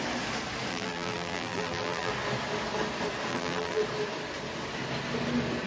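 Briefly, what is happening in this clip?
Lionel 238E Pennsylvania Railroad Torpedo toy locomotive from 1937 running with its freight cars on three-rail O-gauge track: the steady whir of its electric motor and the rumble of wheels on the rails.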